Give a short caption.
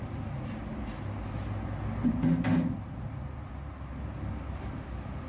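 Steady low hum in a service pit.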